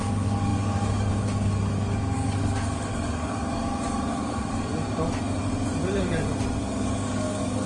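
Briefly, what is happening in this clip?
Steady low hum of supermarket refrigeration units, an even drone with no break.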